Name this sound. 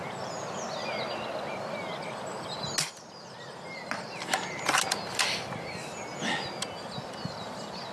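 airsoft rifle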